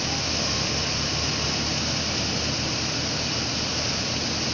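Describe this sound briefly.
Seven-fan missile-type paddy thresher running steadily while being fed, its fans blowing threshed straw out through the long delivery chute: an even rushing hiss over a low machine drone.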